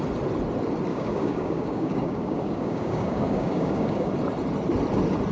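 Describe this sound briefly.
Steady rush of wind buffeting the microphone, mixed with seawater washing against the jetty's boulders.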